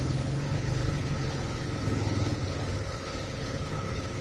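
Chapli kababs deep-frying in a wide pan of hot oil, a steady sizzle, over a steady low hum.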